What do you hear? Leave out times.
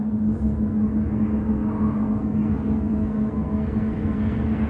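A steady machine hum holding one low pitch throughout.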